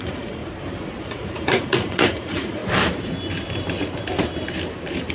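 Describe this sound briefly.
Light scattered clicks and taps of a small hand screwdriver working screws into a laptop's metal hinge bracket.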